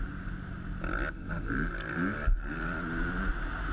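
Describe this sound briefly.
Motocross bike engine revving hard and falling back over and over, its pitch sweeping up and down through acceleration and gear changes, heard from the rider's helmet camera with steady wind rush.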